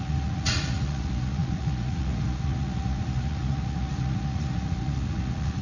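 Steady low rumble of a commercial kitchen's fans and extraction, with a faint steady whine running under it. One sharp metallic clink comes just under a second in.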